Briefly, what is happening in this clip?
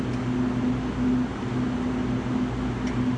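Steady low mechanical hum at a constant pitch, unchanging throughout.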